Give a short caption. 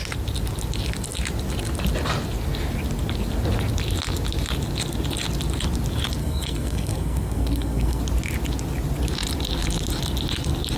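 Two kittens biting and chewing raw small fish.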